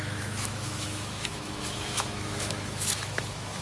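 Footsteps walking along the car, a few faint scuffs and clicks over a steady low hum.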